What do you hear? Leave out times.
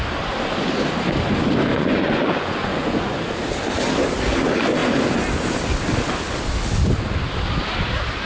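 Wind rushing over an action camera's microphone while sliding downhill on snow, with repeated swells of edges scraping across the packed snow.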